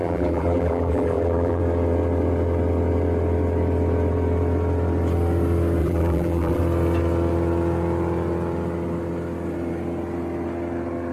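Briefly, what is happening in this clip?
Morbark Hurricane 18 wood chipper running empty, its engine and drum going steadily.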